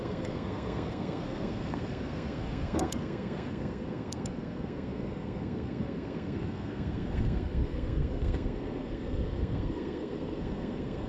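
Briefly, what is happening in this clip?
Steady rush of water pouring over a river weir, with a few short clicks.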